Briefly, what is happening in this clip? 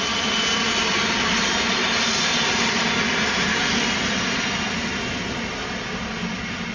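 Cessna Citation XLS+ business jet's twin Pratt & Whitney Canada PW545C turbofans running as the jet passes close by on the ground: a steady, loud, high jet whine over a rushing roar.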